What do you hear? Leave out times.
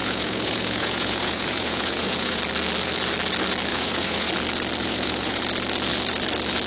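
Hot rod roadster's engine idling steadily.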